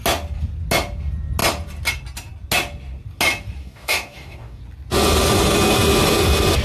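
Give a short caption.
Hammer striking a steel knife blade on a steel stake anvil.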